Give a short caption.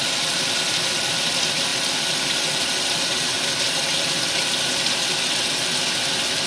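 A 1962 RCA Whirlpool LJA70 washing machine filling: water rushes steadily into the tub.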